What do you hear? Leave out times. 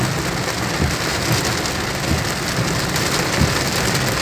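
Heavy rain beating on a car's roof and windshield, heard from inside the cabin: a steady, dense hiss with frequent low thuds.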